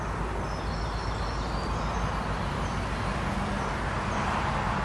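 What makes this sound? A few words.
vehicle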